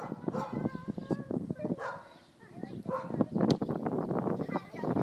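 Young puppies barking in many short calls, mixed with children's voices.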